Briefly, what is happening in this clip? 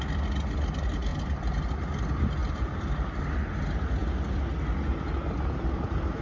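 Single-engine floatplane's engine and propeller running steadily as it taxis on the water, heard from a distance.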